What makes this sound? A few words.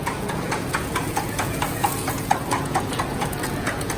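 spoon and bowl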